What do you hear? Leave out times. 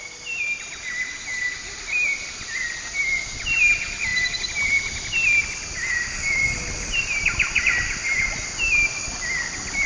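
Rainforest soundscape: birds calling in many short falling chirps over a steady hiss of insects.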